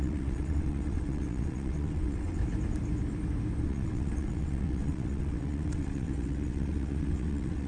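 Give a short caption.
Boeing 777-300's Rolls-Royce Trent 800 engines at idle thrust while the airliner taxis, heard from inside the cabin as a steady low rumble.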